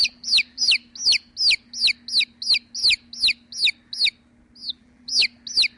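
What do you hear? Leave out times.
Newly hatched chicks peeping.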